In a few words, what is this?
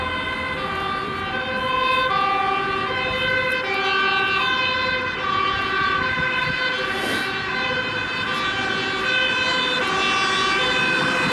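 siren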